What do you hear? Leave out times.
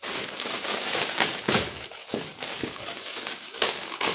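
Shiny plastic gift wrapping being crinkled and pulled open by hand, a steady rustle full of sharp crackles.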